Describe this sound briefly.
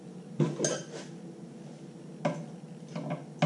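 Small metal parts of a vacuum filter's touch-bar assembly clinking and knocking as they are fitted by hand: about eight sharp clinks at uneven intervals, over a steady low hum.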